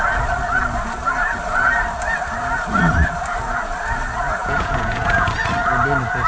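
A dense chorus of many snow geese calling at once: constant, overlapping high yelps and honks from a large flock.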